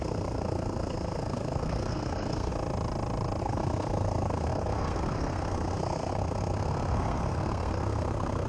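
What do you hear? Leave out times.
Caterpillar 3116 six-cylinder turbo-diesel of an LMTV military truck running steadily while the truck creeps forward at low speed.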